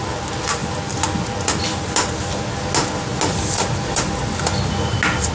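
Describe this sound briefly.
Knife blade clicking and tapping against a steel plate while cutting through a soft steamed khaman dhokla: faint, sharp ticks at irregular intervals, a dozen or more.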